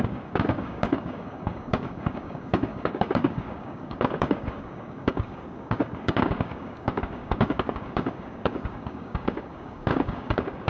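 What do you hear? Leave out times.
Fireworks display.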